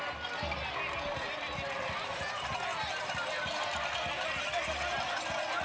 Mapinduzi Rd, Zanzibar, Tanzania - Zanzibar Funfair
Zanzibar Funfair. Roasted squid and lemonade are the dominant snacks.
Zanzibar زنجبار, Tanzania, 7 June